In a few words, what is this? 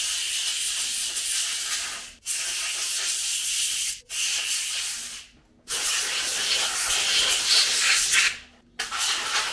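air blow gun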